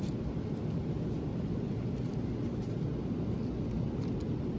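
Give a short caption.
Steady low rumble of a jet airliner's cabin in flight, the engines and rushing air droning evenly, with a few faint light clicks on top.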